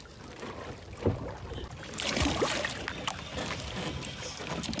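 Water sloshing and lapping around an outrigger bangka's hull, with scattered knocks and clicks from gear and people moving aboard and a dull thud about a second in.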